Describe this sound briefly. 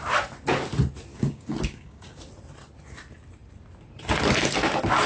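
Tarot cards being handled and shuffled: faint papery rustles and flicks.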